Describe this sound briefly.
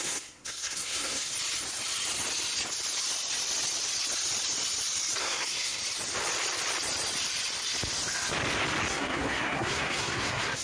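Compressed-air blow gun hissing as it blasts dust out of a scooter's CVT clutch shoe assembly and pulley parts.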